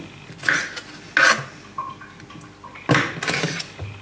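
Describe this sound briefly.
Kitchen knife chopping carrots and kale on a wooden cutting board: irregular knocks, some in quick runs, with vegetables set into a plastic blender cup.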